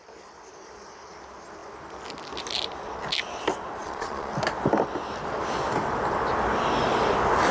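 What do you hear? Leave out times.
Metal hive tool prying and scraping wooden frames loose in a beehive.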